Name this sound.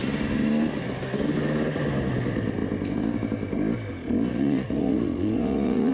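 dirt bike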